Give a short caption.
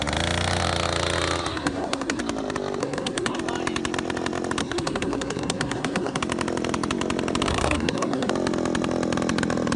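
Oshima 2PS earth auger's 54 cc two-stroke engine running at high speed while the 200 mm auger bit drills a hole in soil.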